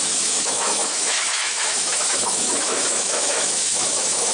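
Handheld gas torch flame hissing steadily against the engine bay's sheet steel, heating the old seam sealer so it lets go, with a few light ticks.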